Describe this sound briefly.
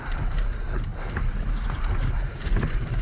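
Mountain bike descending a rough downhill trail at speed: wind buffeting the microphone, tyres rolling over dirt, gravel and rocks, with frequent rattles and knocks from the bike over the bumps.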